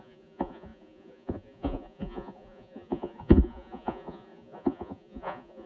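A metal utensil stirring pancake batter in a plastic mixing bowl, clacking and knocking against the bowl's sides in irregular strokes, one or two a second, with the loudest knock a little past halfway.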